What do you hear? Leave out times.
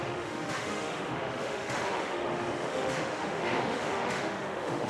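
Indistinct crowd chatter echoing in a large indoor ice arena, with scattered knocks and thumps.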